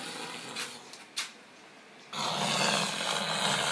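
A person snoring while asleep: one snore through about the first second, then a louder snore starting a little past two seconds in.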